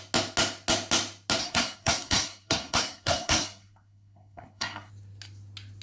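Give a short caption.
Small hammer tapping a thin metal pin into a 3D-printed plastic toy.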